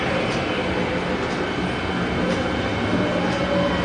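Steady droning noise with a faint tick about once a second.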